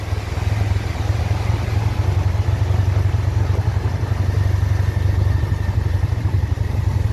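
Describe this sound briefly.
Motorcycle engine running as the bike rides along, heard from on the bike.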